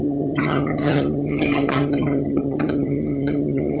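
A man quietly chewing a bite of fried salmon patty, with a single fork clink about two seconds in, over a steady low hum.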